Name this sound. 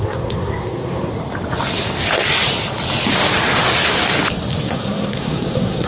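fabric rustling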